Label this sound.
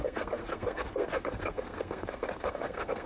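wood scraping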